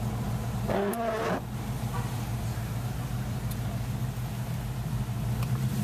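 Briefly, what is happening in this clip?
Dodge Durango's engine running steadily at low revs while creeping in slow traffic, heard from inside the cab.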